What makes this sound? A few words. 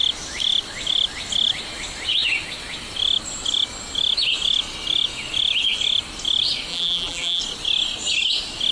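insect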